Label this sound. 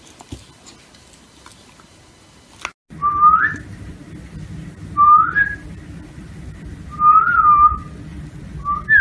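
whistling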